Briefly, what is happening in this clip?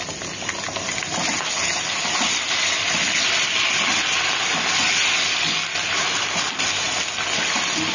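Sliced onions with ginger-garlic paste and onion paste sizzling in hot oil in a metal karahi while being stirred with a spatula.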